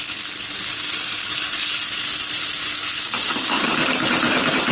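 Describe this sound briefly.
Two rump steaks sizzling in a non-stick frying pan over a gas burner, still blue inside.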